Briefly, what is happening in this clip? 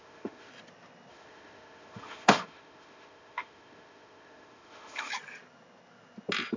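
Small objects being handled and set down on a table, heard as scattered clicks and knocks.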